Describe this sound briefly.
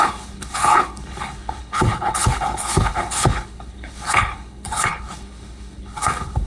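Kitchen knife chopping peeled Granny Smith apple into small dice on a wooden cutting board, each stroke cutting through the crisp apple and knocking the board. The strokes are irregular.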